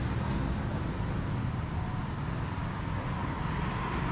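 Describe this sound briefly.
Busy city street traffic: motor vehicle engines running close by with a steady low hum.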